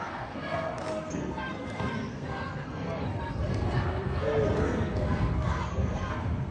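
A basketball dribbled on a hardwood gym floor during play, with short high sneaker squeaks and voices calling out, all echoing in the gym.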